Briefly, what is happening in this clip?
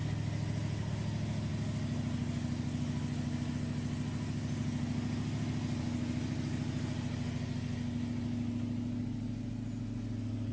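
Lifted pickup truck's engine idling steadily.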